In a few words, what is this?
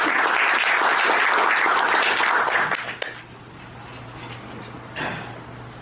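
audience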